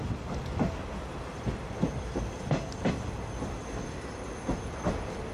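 Wheels of a 50-series passenger coach clicking over rail joints, heard from inside the coach: sharp knocks, often in close pairs, every second or so over a steady running rumble.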